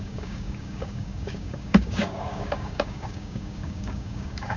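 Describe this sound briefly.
Light, scattered ticks and clicks of a thin wire being handled over paper sheets on a workbench.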